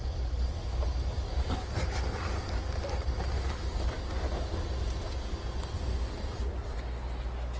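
Steady low hum and hiss of running equipment. About two seconds in there are a few light knocks and rustles as fish bags are handled in a styrofoam-lined shipping box.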